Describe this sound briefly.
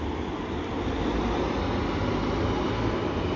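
Volvo A60H articulated dump truck's diesel engine running steadily as the hauler drives slowly past toward the ferry ramp.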